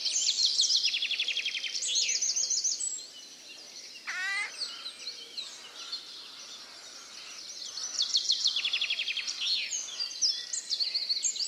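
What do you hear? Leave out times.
Songbirds singing in a forest.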